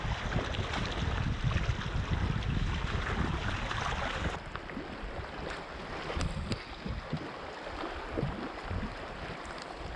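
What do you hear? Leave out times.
Wind buffeting the microphone over a steady hiss of rain on the water.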